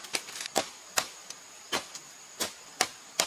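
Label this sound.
stream; chopping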